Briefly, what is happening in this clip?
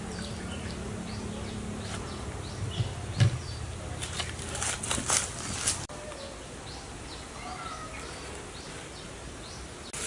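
Water splashing and trickling in a plastic basin as guavas are scrubbed and rinsed by hand, coming in several separate bursts with small knocks and drips between them.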